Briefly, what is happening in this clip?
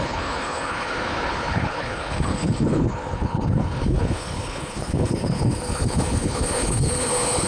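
The RC F-15 Eagle model's JetsMunt 200 turbine gives a high, thin whine while it taxis. The pitch rises and falls with the throttle, and several sudden breaks cut into it. Under it runs the steady hum of a quadcopter drone hovering.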